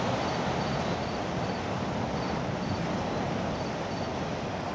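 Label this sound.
surf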